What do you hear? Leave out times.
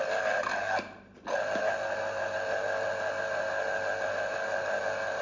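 Ikon electric citrus juicer's small motor whirring steadily as it spins the reamer cone under a pressed-down orange half.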